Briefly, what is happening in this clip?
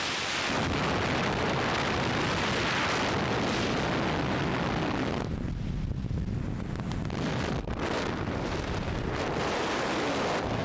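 Heavy wind noise blasting across the camera microphone in skydiving freefall.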